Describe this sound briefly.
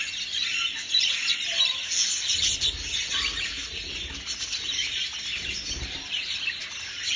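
Budgerigars chattering and warbling, a dense run of quick high chirps and trills.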